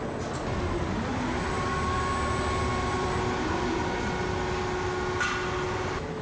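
Automated electric-motor stator assembly machinery running with a steady mechanical hum and held whining tones. A servo whine rises about one and a half seconds in, and there are sharp clacks near the end.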